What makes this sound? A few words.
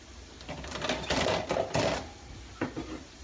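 kitchen sink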